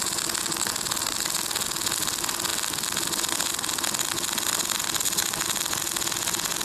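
MAG welding arc with the voltage turned far up: a steady hiss with a fast, fine crackle. This is the overly long arc of too much voltage, which sounds close to a spray arc even though the wire is burning back and penetration may be poor.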